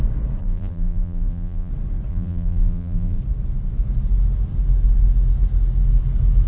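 Steady low rumble of a car driving along, heard from inside the cabin: engine and tyre noise, rising slightly about five seconds in.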